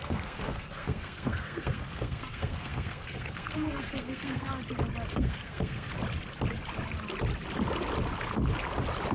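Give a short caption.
Water washing and lapping against a moving kayak on calm water, with wind on the microphone and irregular sharp knocks and taps scattered throughout.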